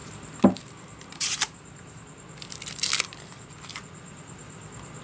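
Carabiner-style clips of a nylon rifle sling being worked by hand: one sharp click about half a second in, then a few short rustles of the strap and clips and a faint click.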